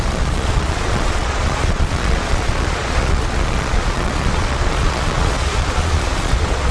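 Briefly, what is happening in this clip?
Sea surf breaking and washing up a sandy, pebbly beach in a continuous rush, with a heavy low rumble of wind on the microphone.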